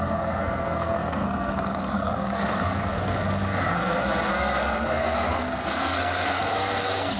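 Two no-prep drag race cars running hard down the strip, a loud, steady engine racket with the pitch shifting near the end.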